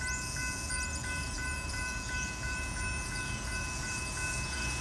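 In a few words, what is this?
crossing bell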